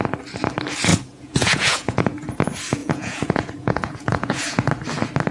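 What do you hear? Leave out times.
Phone cases tapped and clicked by fingers right at the microphone: quick, irregular sharp clicks.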